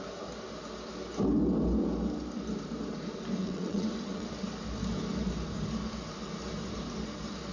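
Played-back stage soundscape: a steady rushing noise, joined about one and a half seconds in by a sudden deep rumble that carries on to the end.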